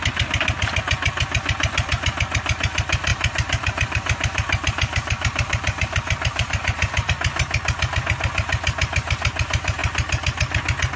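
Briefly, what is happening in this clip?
Two-wheel walking tractor's single-cylinder diesel engine running steadily with a rapid, even beat of firing strokes. It is working under load, pulling a plow through wet rice-field mud.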